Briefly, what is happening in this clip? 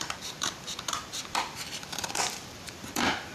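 Scissors snipping through a stack of paper sheets to trim the edges even: a series of short, irregular snips.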